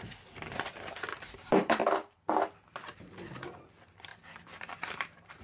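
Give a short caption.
Hands handling Beyblade packaging and its hard plastic parts: crinkling and rustling with a run of sharp clicks and clacks.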